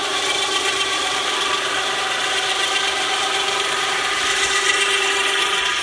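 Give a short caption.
Electric motor of a boat-mounted wheelchair lift running steadily, lowering the chair into the boat.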